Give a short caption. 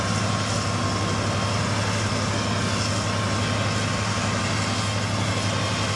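John Deere S790 combine harvester running under load as it harvests: a steady diesel engine and threshing drone.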